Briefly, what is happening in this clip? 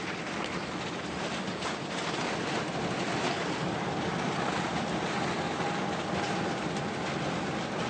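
Cabin noise of an Airbus A380 rolling on the ground after landing.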